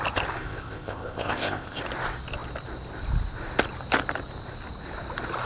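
Shot freshwater drum splashing at the water's surface as it is hauled in on a bowfishing line, with scattered sharp clicks and knocks, the loudest two about three and a half seconds in. A steady high insect drone runs underneath.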